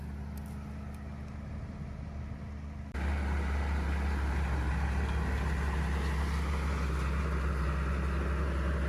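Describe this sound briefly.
Bulldozer diesel engines running hard, the engine note rising and falling as the machines work under load.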